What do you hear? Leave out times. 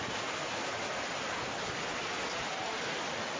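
Steady rush of splashing, falling water.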